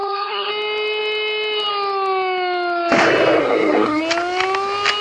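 A siren wailing: its pitch rises, holds, then slowly sinks. About three seconds in, a loud rush of noise breaks over it, and the wail dips and climbs again before another burst of noise near the end.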